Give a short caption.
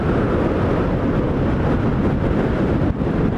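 Steady wind rush buffeting the microphone of a moving motorcycle, with the bike's engine and road noise underneath.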